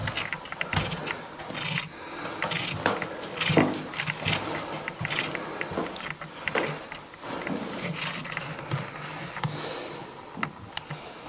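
Footsteps and scuffs on a debris-strewn floor, irregular short knocks and scrapes.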